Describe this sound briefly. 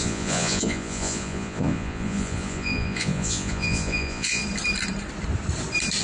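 Hard plastic Lego parts being handled: clicks and knocks as a cable connector is pressed onto the terminal of a Lego Power Functions battery box.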